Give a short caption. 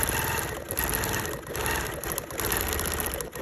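Sewing machine stitching through the layers of a quilt, running continuously.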